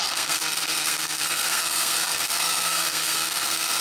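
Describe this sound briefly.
A tiny Picco P0 .85cc two-stroke glow engine, breathing through a tuned pipe and turning a small propeller, runs flat out with a high-pitched scream.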